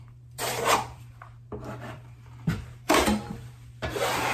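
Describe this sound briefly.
Work Pro 6-inch stainless steel drywall knife scraping joint compound along a straight-flex corner bead.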